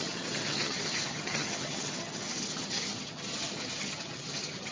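Open-air street market background noise: a steady, hiss-like wash of bustle with no distinct voice standing out.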